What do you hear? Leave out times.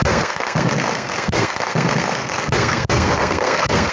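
Temple fireworks display in its final stage: aerial shells and crackers bursting in a continuous, rapid barrage of bangs and crackling. It is heard through a mobile phone's microphone.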